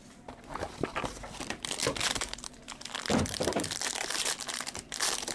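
Wrapping on a sealed baseball-card box being slit with a knife and pulled open: plastic crinkling and tearing in irregular bursts, starting about half a second in.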